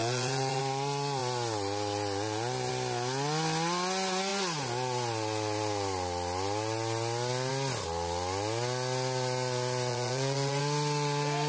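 Two-stroke chainsaw at high revs cutting through wood, its engine pitch sagging and recovering several times as the chain bogs under load.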